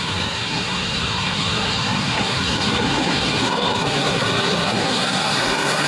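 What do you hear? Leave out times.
Small saddle-tank steam locomotive and its wagons rolling past close by, the wheels and running gear clattering on the rails.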